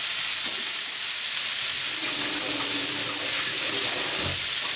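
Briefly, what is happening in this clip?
Sliced Japanese long onion sizzling in oil in a nonstick frying pan, stirred with chopsticks that click and scrape against the pan.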